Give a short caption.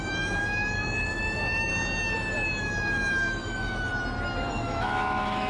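Siren of the Red fire truck character vehicle wailing in two long, slow rises and falls over a low engine rumble.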